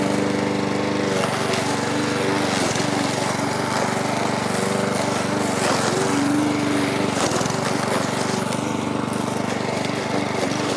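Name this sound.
lawn mower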